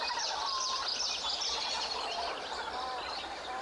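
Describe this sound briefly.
Many birds chirping and trilling at once, a dense mixed chorus of short high notes over lower calls.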